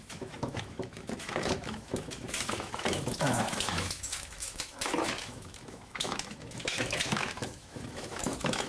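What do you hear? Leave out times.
Hand and arm scraping and crunching around the edges of a hole in a plaster-and-metal-lath ceiling: irregular crackling, knocks and rustling as bits of plaster break and the mesh is pushed aside, with a few short strained grunts in between.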